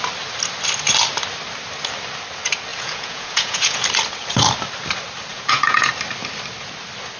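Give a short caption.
Steel twist drill bits and small metal parts clinking and rattling as they are handled, in scattered clusters of light clicks.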